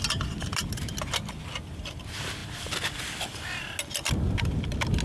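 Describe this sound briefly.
Thin metal plates of a folding pocket stove clicking and clinking against each other as it is unfolded and fitted around a brass Trangia spirit burner.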